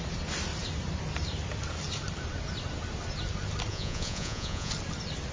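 Dry fallen leaves rustling and crackling in a few short bursts as they are poked and moved by hand and stick, over a steady low rumble, with faint short bird chirps.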